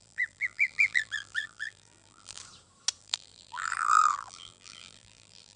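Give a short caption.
Bornean white-crowned shama singing.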